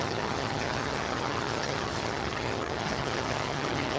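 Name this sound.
water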